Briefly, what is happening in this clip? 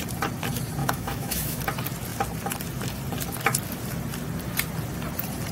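Rabbit chewing a dried fig.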